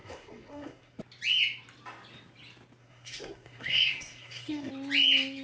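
A series of short, high, bird-like chirps, one every second or two. A steady, level tone comes in near the end and holds.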